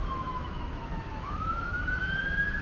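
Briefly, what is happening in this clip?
An emergency vehicle's siren sounding a slow wail.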